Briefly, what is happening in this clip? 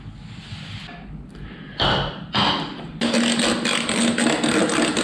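Hand ratchet clicking in long runs of rapid ticks as fasteners are turned, with short pauses and a few knocks between runs.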